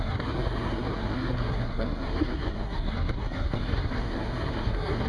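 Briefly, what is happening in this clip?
Plow truck driving with its Fisher plow and Pro-Tech pusher box pushing slush across wet pavement.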